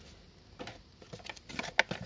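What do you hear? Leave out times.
Handling noise from plastic 20x magnifying eyeglasses.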